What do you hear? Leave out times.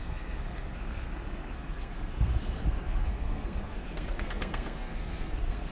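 Crickets chirping in a steady, evenly pulsing high trill, with irregular low rumbles of wind on the microphone.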